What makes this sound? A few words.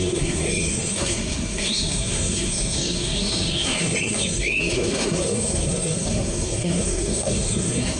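ambience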